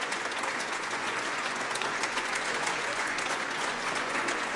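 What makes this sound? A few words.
applause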